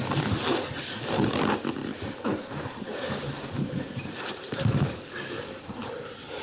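Grapplers rolling on training mats: bodies scuffing and thumping on the mat, with heavy breathing and grunting, and a heavier thud about five seconds in.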